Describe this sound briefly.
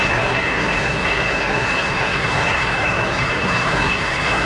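O-gauge model freight train running on three-rail track behind a K-Line Virginian FM Trainmaster model, a steady rolling rattle of metal wheels with a thin high whine.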